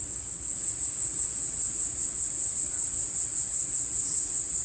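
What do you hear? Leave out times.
Steady, high-pitched chorus of insects chirring.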